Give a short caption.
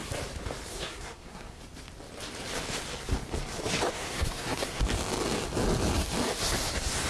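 Fingernails scratching quickly over a fabric laptop bag close to the microphone, a fast run of small scratchy clicks.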